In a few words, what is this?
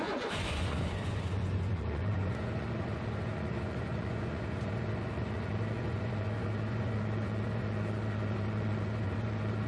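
air compressor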